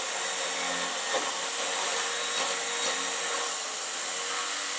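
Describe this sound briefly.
Corded electric drill running as it bores holes into a wooden board, its motor whine steady.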